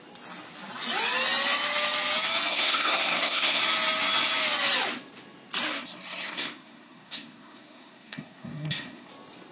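Cordless drill motor spinning up and running for about four seconds, twisting strands of copper wire together clockwise, then winding down. Two short bursts of the drill follow.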